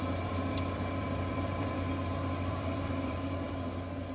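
Hitachi Zaxis 210-5G excavator's diesel engine running with a steady low hum, fading out near the end.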